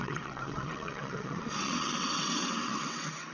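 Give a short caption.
Scuba regulator breathing heard underwater.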